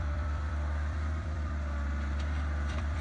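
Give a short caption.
Bobcat 853 skid steer's diesel engine running steadily under load as it drags a rock rake bucket through stony soil, with occasional knocks.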